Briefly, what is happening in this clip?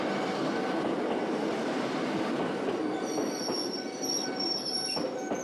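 Choshi Electric Railway trains passing level crossings: wheels clattering over the rail joints, with a high wheel squeal at times. The crossing alarm bells ring steadily through it all.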